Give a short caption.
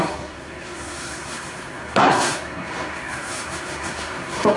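Knife cutting the rind off a whole watermelon on a wooden cutting board: the blade scrapes down through the rind and knocks sharply on the board.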